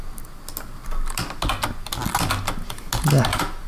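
Computer keyboard keys clicking in a scattered run of light keystrokes.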